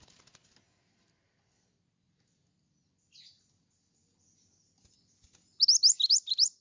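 A caged black-and-yellow songbird fluttering its wings at the start, giving one short call about three and a half seconds in, then a quick loud run of about five rising chirps near the six-second mark.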